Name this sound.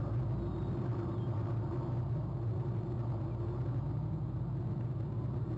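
rumble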